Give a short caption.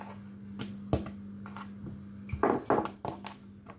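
A wooden rolling pin rolls out dough on a floured tabletop, with irregular knocks as the pin and dough pieces are set down and handled. A steady low hum runs underneath.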